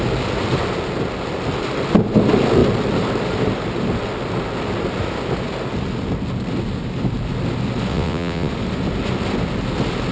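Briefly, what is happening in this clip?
Heavy wind-driven rain pouring steadily.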